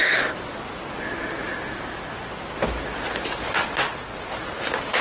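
Tarot cards being handled on a table: a short rustle at the start, then a few sharp card clicks and taps, several between three and four seconds in and one more near the end.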